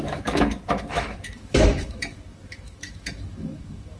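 Door letterbox flap clicking and rattling as an arm is worked through the slot: a quick run of sharp clicks, one louder thump a little under two seconds in, then a few lighter clicks that die away.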